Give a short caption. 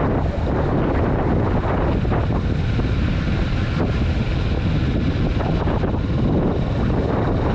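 Kawasaki Vulcan S's 649 cc parallel-twin engine running at steady road speed during its break-in period, under heavy wind noise on the microphone.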